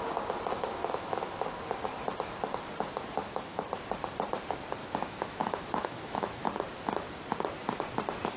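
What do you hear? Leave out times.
Long fingernails tapping rapidly on a printed cardboard product box.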